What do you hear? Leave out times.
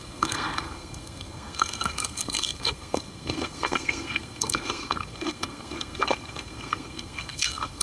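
Close-miked chewing and crunching of food: irregular crackles and clicks throughout.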